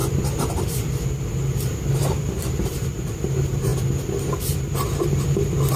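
Pen writing on ruled notebook paper: faint, short strokes as a few words are written by hand.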